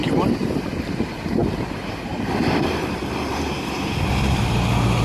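Outdoor wind on the microphone with indistinct voices in the first half. A steady low engine hum builds toward the end.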